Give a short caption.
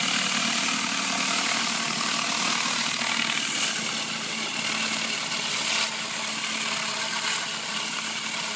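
Pressure washer at work: high-pressure water hissing out under a rotary surface cleaner on concrete, over the steady drone of the washer's engine.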